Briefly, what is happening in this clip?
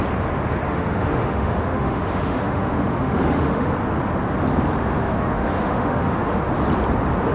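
River water moving along the shore, with the steady low rumble of road traffic crossing a bridge.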